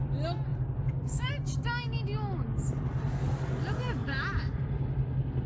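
Steady low drone of a Nissan Xterra cruising on a highway, heard from inside the cabin, with short high-pitched voices over it.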